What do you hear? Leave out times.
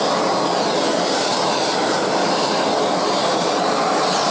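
Kitchen blowtorch flame running steadily as it sears sauce-brushed grilled eel.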